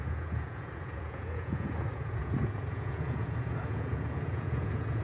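Low, steady engine rumble from a river ferry's pusher boat as the loaded ferry moves slowly toward the landing. A brief faint hiss sounds about four and a half seconds in.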